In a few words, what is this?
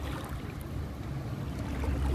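wind and waves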